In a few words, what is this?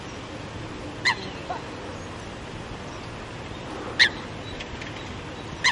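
bird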